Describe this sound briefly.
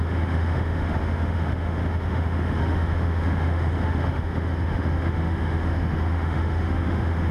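Cessna 172's engine and propeller droning steadily in cruise, heard in the cockpit through the headset intercom.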